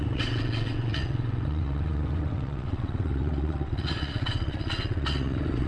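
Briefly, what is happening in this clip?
ATV engine running steadily under way on a rutted dirt track.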